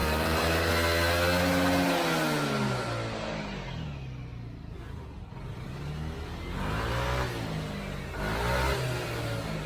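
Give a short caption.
Yamaha NMAX scooter's single-cylinder engine revved in place on the throttle.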